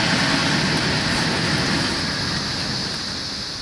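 HO scale coal hopper train rolling along model track: a steady low rumble of wheels on rail that grows quieter near the end.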